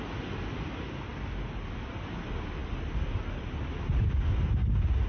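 Sea surf washing against rocks below a cliff, a steady rush. About four seconds in, wind gusts start buffeting the microphone with low rumbling bursts, louder than the surf.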